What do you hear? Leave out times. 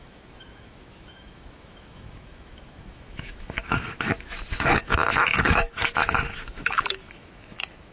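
Steady high-pitched insect chirring in the night air.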